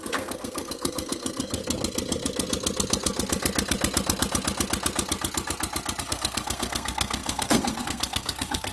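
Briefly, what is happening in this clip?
Pasquali 991 tractor's engine running with a rapid, even chugging as the tractor is driven, shortly after a cold start.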